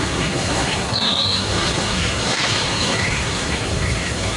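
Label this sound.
animal call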